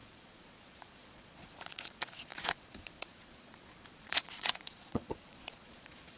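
Gloved hands shuffling and sliding glossy hockey trading cards against each other: short crinkly scrapes and rustles in two clusters, about two seconds in and again a little past the middle.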